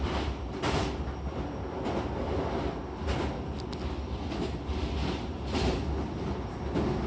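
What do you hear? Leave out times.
Interior running noise of a Hankyu commuter train at speed: a steady low rumble of wheels on rail, with irregular sharp clacks as the wheels pass rail joints.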